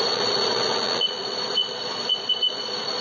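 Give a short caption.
Haas Mini Mill CNC spindle running at speed with a steady high-pitched whine.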